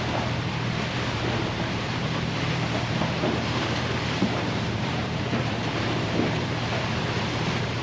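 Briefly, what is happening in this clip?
Steady low drone of an icebreaker's engines under a constant rush of water and broken drift ice along the hull, with wind buffeting the microphone.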